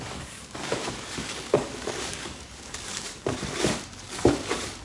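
Plastic wrapping and cardboard rustling and crinkling as handbags are dug out of a shipping box, with several short, sharp rustles or knocks along the way.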